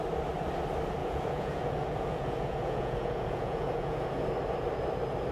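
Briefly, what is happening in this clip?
Tokyo Metro 7000 series electric train with Hitachi IGBT-VVVF control running at speed, heard inside the carriage: a steady rumble of wheels on rail under a steady whine from the drive.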